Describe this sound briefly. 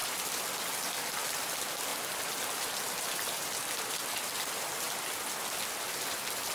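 Steady rain: an even hiss of falling drops with fine pattering, strongest in the high end and unchanging throughout.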